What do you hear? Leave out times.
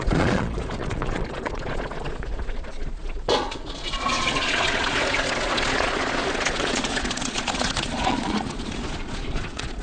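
Water sloshing and pouring as rice is rinsed and drained in an aluminium pot, with a few sharp knocks of a spoon against the pot. Later comes a steady hiss from a pot of broth simmering on the stove.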